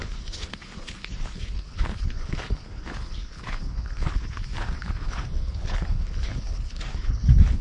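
Footsteps walking on a dirt road, about two steps a second, over a steady high-pitched drone, with a low rumble building near the end.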